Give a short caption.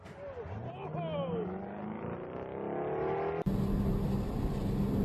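Supercar engine revving up and down repeatedly.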